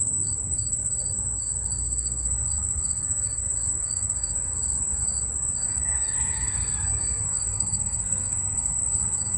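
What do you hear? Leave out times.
Outdoor insect chorus.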